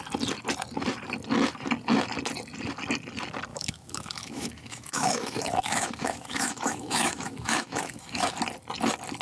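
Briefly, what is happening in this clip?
Close-miked biting and chewing of deep-fried gimmari (seaweed rolls stuffed with glass noodles): a continuous, irregular run of crisp crunches as the fried coating breaks up in the mouth.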